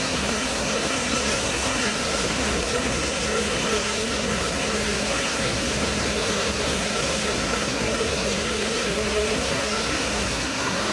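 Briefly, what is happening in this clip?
Airbus A380's four turbofan engines running at taxi power as the airliner taxis past: a loud, steady jet noise.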